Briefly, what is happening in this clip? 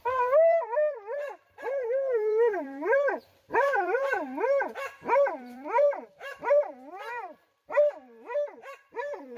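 Hunting hounds baying at a burrow where a lappe (paca) has gone to ground. Long drawn-out bays come first.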